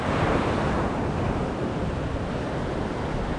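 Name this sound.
ocean waves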